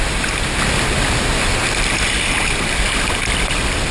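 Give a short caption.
Water lapping and splashing around a sit-on-top kayak as it is paddled, with small drips and ticks and a low rumble of wind on the microphone.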